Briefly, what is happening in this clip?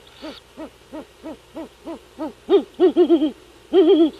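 Great horned owls hooting.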